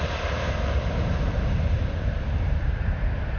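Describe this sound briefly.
Boeing 757 jet engines spooling up to takeoff power.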